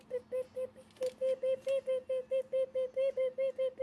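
A small furry toy animal squeaking: a quick, even run of short high-pitched squeaks, about five or six a second.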